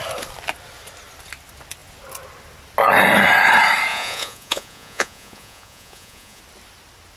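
A man's long breathy exhale, like a sigh, about two and a half seconds in, fading away; a couple of faint clicks follow.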